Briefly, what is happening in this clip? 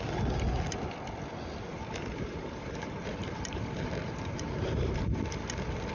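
Drop-bar bicycle's tyres rolling over cracked, patched concrete, a steady rumble with wind noise on the microphone.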